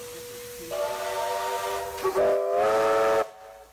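Steam locomotive whistle sounding a chord of several notes at once, in two blasts: one starting about a second in, then a louder one that cuts off suddenly near the end. A steady hiss of escaping steam runs underneath.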